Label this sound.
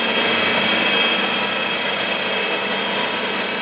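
woodworking machine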